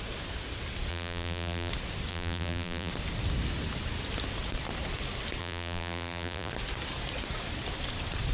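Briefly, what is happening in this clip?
Steady rain with many sharp, irregular ticks of drops striking an umbrella canopy overhead.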